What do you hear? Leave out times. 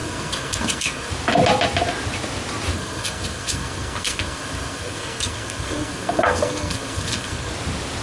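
A small knife peeling and cutting a potato over a metal bowl.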